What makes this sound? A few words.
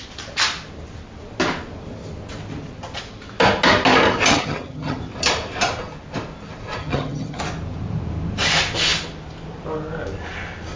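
chop saw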